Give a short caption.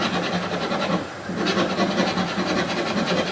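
A coin scratching the scratch-off coating from a paper scratchcard.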